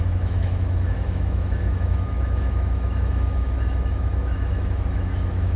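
Diesel-hauled commuter train departing: a loud, steady low diesel drone from an EMD GP40FH-2 locomotive, with the coaches rolling over the rails.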